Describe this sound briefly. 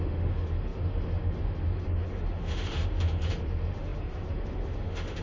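Inside a Z2ABCMg-FPS passenger coach: a steady low rumble of the train rolling along, broken by scattered sharp clacks of the wheels over rail joints and points as it pulls into the station.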